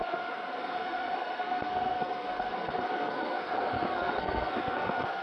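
QAV210 quadcopter's RCX H2205 2633KV brushless motors spinning DAL 5045 tri-blade props in flight, heard from the onboard camera: a steady high whine that rises slightly in the middle and eases back. Frequent sharp crackling clicks run over it, getting denser in the second half.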